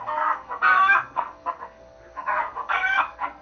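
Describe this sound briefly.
Chickens clucking.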